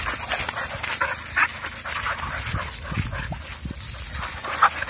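Dogs panting and scuffling about on a dirt road, with irregular footsteps on the dirt.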